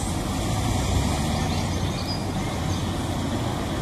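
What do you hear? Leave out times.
Emergency vehicle siren sounding over road traffic.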